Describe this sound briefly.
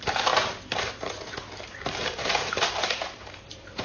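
Crushed ice crunched between the teeth close to the microphone, with a metal spoon scraping and scooping the ice in a plastic cup.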